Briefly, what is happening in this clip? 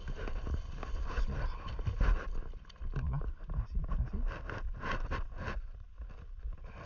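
Irregular close rustling, scraping and clicking over a constant low rumble.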